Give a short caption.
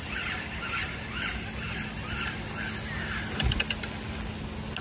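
Baitcasting reel in use: a few sharp clicks, and stretches of faint rhythmic ticking as the line is wound back in, over quiet outdoor background.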